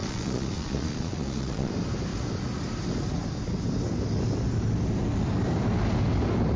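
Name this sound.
jet engine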